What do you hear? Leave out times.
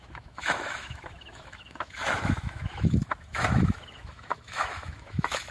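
Bare legs wading through shallow muddy water, sloshing and splashing in uneven bursts with the steps.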